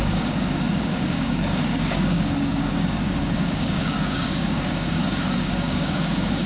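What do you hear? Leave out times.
JCB 3DX backhoe loader's diesel engine running steadily under load as the backhoe arm digs soil, with three short rushes of noise spread through.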